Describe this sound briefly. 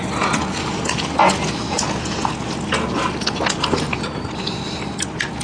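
People biting and chewing pizza, open-mouthed, with short mouth clicks scattered through the chewing.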